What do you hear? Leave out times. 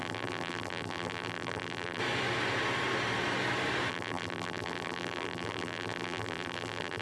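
Wolfking C.250 UNI industrial meat grinder running empty, its feed arm turning in the stainless-steel hopper: a loud, steady mechanical hum.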